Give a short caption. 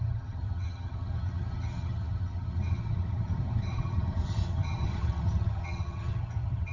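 LIRR DM30AC dual-mode locomotive approaching through the station, its low rumble growing louder as it nears.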